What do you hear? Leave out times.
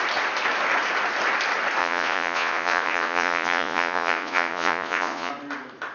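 Audience applauding.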